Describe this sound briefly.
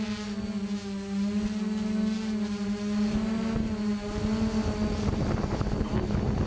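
Quadcopter drone's propellers and motors humming steadily close to the microphone, with wind noise.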